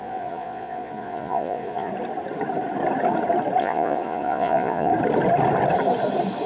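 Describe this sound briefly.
A scuba diver breathing through a regulator underwater.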